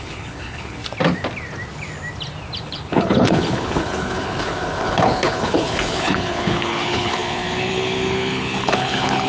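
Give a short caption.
Electric soft top of a 996 Porsche 911 Cabriolet folding down: several clicks and knocks from the latches and cover.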